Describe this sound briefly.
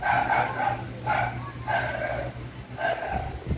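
A dog barking.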